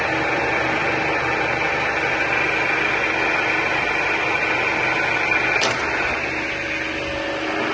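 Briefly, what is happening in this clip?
Heidenreich & Harbeck 540 centre lathe running, a steady mechanical hum with a high whine. There is a sharp click late on, after which the pitch of the running changes.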